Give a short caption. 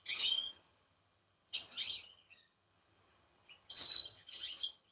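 European goldfinches calling from a cage.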